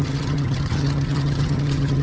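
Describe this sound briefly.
Heavy rain falling on a car's roof and windshield, heard from inside the cabin, over the low hum of the car's engine. The hum shifts in pitch several times as the car changes speed.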